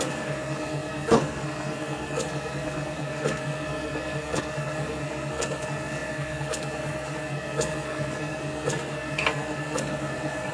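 A small machine running steadily with a hum, with a light tick about once a second.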